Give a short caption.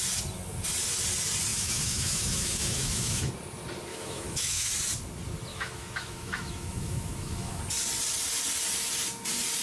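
Air-powered spray gun with a can of texture coating screwed on, hissing loudly as it sprays in trigger pulls. There are long passes and runs of short bursts, with the hiss cutting on and off sharply.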